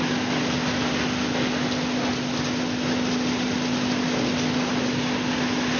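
Steady loud hiss of a bank of spray nozzles blowing a dense water mist over a conveyor, for dust suppression, with a steady machinery hum underneath.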